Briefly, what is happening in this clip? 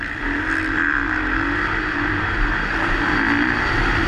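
Motocross bike engine heard from the rider's onboard camera, revving up and falling off again and again as it is ridden round a dirt track. A few sharp knocks along the way.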